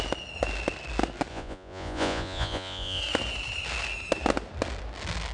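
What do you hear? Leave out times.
Fireworks finale: a dense, continuous barrage of aerial shell bangs and crackling.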